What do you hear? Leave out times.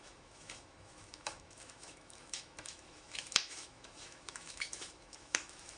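Glossy slime squeezed and folded by hand, giving irregular sticky clicks and pops of trapped air.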